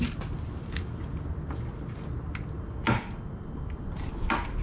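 Sharp plastic clicks and small ticks from hands working the fittings of a car's coolant expansion tank. The two loudest clicks come about three seconds and four and a half seconds in, over a low steady background.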